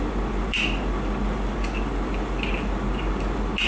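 Small clicks and ticks from handling a GoPro accessory case and fitting an adapter pin into it, with two sharper clicks, one about a second in and one near the end, over a low steady hum.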